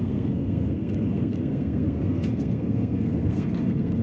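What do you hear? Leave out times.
Jet engines of a Vietjet airliner at takeoff power, heard from inside the cabin.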